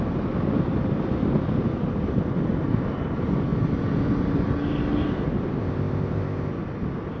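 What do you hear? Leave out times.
Steady wind rush over a motorcycle-mounted camera's microphone.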